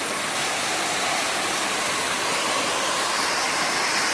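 Steady rush of a mountain creek cascading over rock and pouring down a small waterfall.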